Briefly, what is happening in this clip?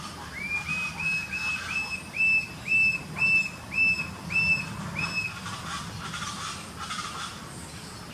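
Coppery-chested Jacamar calling.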